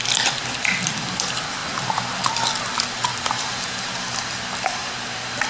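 Dog gnawing on a rawhide chew: irregular wet clicks and crunches as its teeth work the hide, with the sharpest cracks about half a second and half a second in.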